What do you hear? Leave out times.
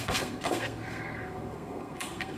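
A kraft-paper note card and the box's paper packing being handled.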